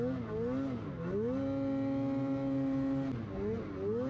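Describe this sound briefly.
Two-stroke snowmobile engine (Lynx Boondocker RE 3700's 850 E-TEC) heard from the rider's seat under way in deep snow.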